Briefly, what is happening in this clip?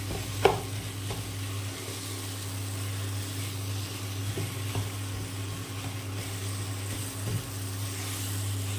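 Wooden spatula stirring and scraping a sticky date and fig mixture in a nonstick pan, with a light sizzle as it cooks.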